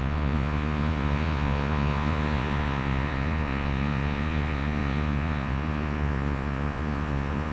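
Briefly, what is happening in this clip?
Inside a moving city bus: steady engine drone and road noise in the cabin, with no change in pace.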